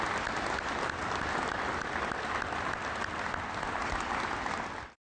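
An audience applauding, with one pair of hands close by clapping about three times a second. The applause cuts off suddenly near the end.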